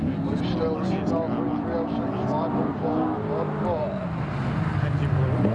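Several autograss race car engines running at fairly steady revs, their pitch wavering a little and firming up near the end. A commentator talks over them.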